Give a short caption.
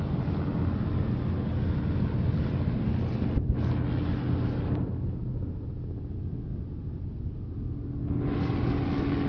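A motorboat's engine running steadily under way on choppy water, with wind buffeting the microphone.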